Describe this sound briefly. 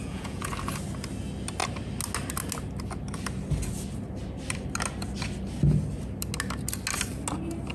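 Small clicks and taps of a die-cast metal toy van being handled: its opening doors snapping open and shut and the model turned over in the fingers. Scattered single clicks.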